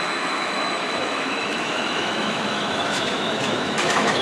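Articulated electric trolleybus driving past and pulling away, with its traction whine rising in pitch over steady street noise. A few sharp clicks come near the end.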